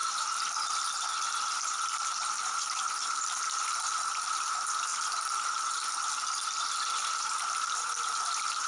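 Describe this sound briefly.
Water from a two-tier garden fountain trickling and splashing steadily from the upper bowl into the lower basin.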